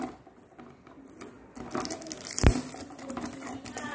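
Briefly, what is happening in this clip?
Clear cellophane wrap being peeled and torn off a perfume box by hand, crinkling and crackling on and off.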